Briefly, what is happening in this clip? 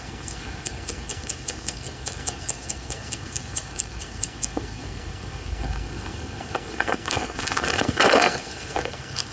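Hands handling hard plastic slime containers.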